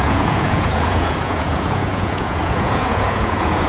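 Steady low rumble of a boat's inboard engine running slowly while it manoeuvres, with wind noise on the microphone.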